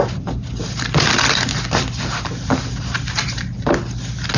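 A deck of cards shuffled by hand: soft, irregular rustles and flicks of card against card, with the loudest near the end.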